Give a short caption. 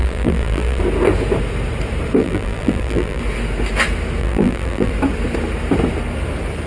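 Irregular clicks, taps and knocks of hand work with parts and tools, some coming in quick runs, over a low steady hum.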